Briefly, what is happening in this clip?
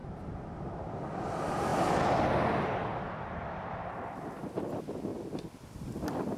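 A vehicle passing along the road.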